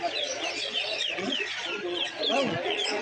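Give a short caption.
Ducklings peeping nonstop in a cage, many short high peeps overlapping in quick succession, with voices in the background.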